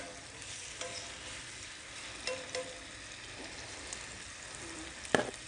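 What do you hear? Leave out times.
Chicken thighs sizzling in hot canola oil in a cast iron skillet, the sizzle slowly growing louder as more pieces go into the pan. Short clicks and taps of metal tongs come now and then.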